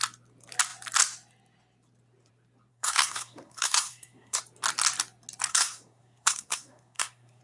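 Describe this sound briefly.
A 3x3 speed cube being turned fast in quick bursts of clacking turns.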